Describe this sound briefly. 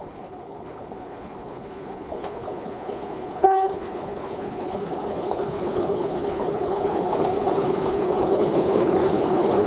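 Diesel freight train.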